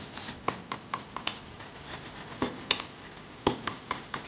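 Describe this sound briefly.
Metal fork beating eggs in a stainless steel bowl.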